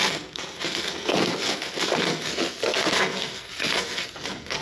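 Plastic film wrapped around a cardboard shipping box being cut and torn away, crinkling and crackling in irregular bursts about once a second.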